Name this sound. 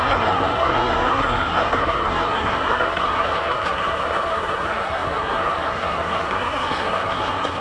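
diesel locomotive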